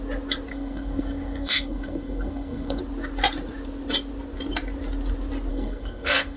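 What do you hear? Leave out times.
Small clicks and taps of a thin steel ruler and a wire pick against 3D-printed plastic parts while a small coil spring is worked into place.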